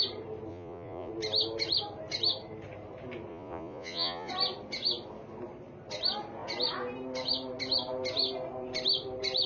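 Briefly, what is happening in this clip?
Scarlet minivet (sepah raja) calling.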